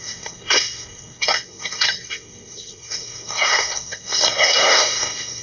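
Steady high-pitched buzz of insects, with a few sharp knocks and clatters, the loudest about half a second in, and a rustling scrape between about three and a half and five seconds in.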